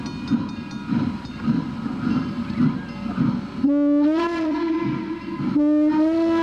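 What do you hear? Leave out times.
Norfolk & Western 1218, a Class A 2-6-6-4 articulated steam locomotive, working toward the camera with a steady rhythmic exhaust beat.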